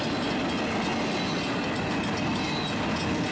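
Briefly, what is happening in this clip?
Freight train of empty well cars rolling past a grade crossing, the wheels clattering steadily over the rail joints.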